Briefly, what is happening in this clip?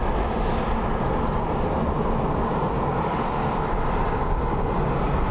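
Boeing 737-800's CFM56-7B turbofan engines running at taxi power as the airliner taxis and turns: a steady jet rush with a thin high whine on top.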